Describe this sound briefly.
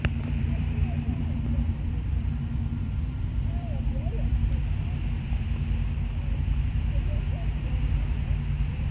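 Outdoor ambience: insects trilling steadily in the grass over a steady low rumble and hum.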